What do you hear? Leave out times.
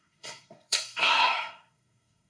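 A man gulping a drink from a can, with a series of soft swallows and mouth noises.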